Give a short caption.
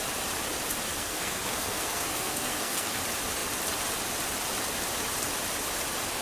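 A steady, faint, even hiss with no other sound, broken only by a few soft ticks.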